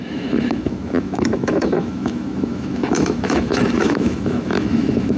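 Handling noise from a camera being adjusted and lined up: irregular clicks, taps and knocks, thickest about two and a half seconds in.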